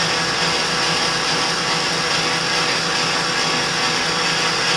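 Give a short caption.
Metal lathe taking a steady roughing cut, 100 thousandths deep, on the outside diameter of a locking collar blank: the spinning chuck and the cutting tool running under load as chips come off.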